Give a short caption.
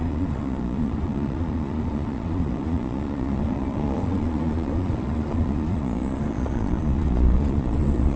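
Car cabin noise.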